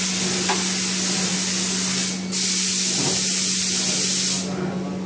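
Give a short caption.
Three bursts of loud pressurised spray hissing.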